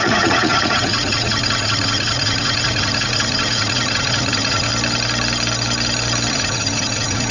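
Chinese mini lathe running an HSS slitting saw, with a steady high whine throughout. The saw is cutting a cross slot in brass bar, and the rough, rhythmic cutting chatter stops about a second in as the cut finishes, leaving the lathe spinning freely.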